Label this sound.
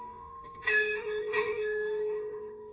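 church bell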